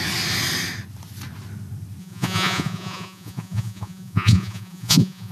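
A person breathing out twice in long, hissy exhales, then two short knocks about half a second apart; the sound cuts off abruptly near the end.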